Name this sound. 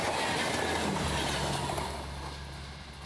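passenger train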